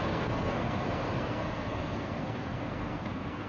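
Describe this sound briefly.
A diesel train passing through a station.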